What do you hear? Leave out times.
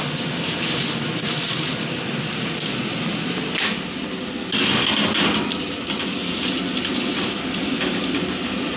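Metal clatter and scraping from a foil-covered baking tray and an oven being handled: the oven door is opened and the tray is slid onto the oven rack. The noises come in several short bursts.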